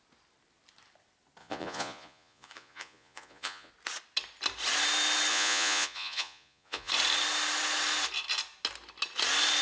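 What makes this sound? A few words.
cordless drill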